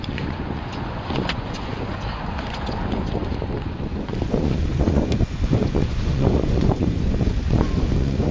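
Wind buffeting the microphone of a camera mounted on a fishing kayak: a dense, steady low rumble that gets louder about halfway through, with a few faint knocks.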